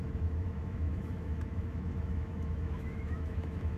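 Airliner cabin noise while rolling on the ground after landing: a steady low rumble from the wheels and engines, with a constant hum running through it.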